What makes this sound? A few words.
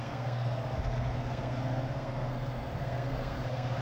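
diesel locomotive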